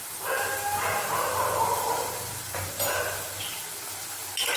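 Diced vegetables with dark soy sauce sizzling faintly in a frying pan. Behind it, a pitched, voice-like call sounds twice. A short, louder scraping clatter comes near the end.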